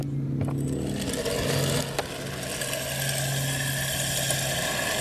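Electric motor of a 3Racing RC drift car whining up in pitch over about the first second as the car pulls away, then running steadily with a hiss of its hard drift tyres on asphalt. A steady low hum sits underneath throughout.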